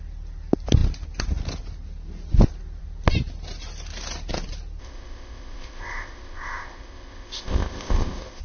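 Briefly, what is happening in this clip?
Caged zebra finches moving about: a flurry of wing flapping and a series of sharp, irregular taps and knocks, with a couple of faint soft calls in between.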